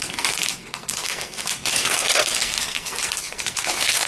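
Thin plastic bags of square diamond-painting drills crinkling and rustling as strips of them are handled and lifted, an irregular crackle with small clicks.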